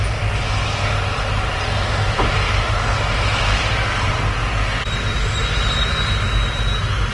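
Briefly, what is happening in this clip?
Heavy diesel earthmoving machinery running: a dump truck tipping soil and bulldozers pushing dirt, with a steady low engine rumble.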